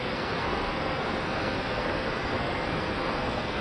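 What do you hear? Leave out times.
Steady rush of airflow over an onboard camera on a small electric RC plane (Eachine Micro Skysurfer) in flight, with a faint motor and propeller whine that wavers slightly in pitch underneath.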